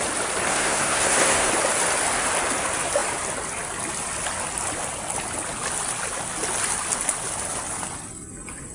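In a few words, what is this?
surf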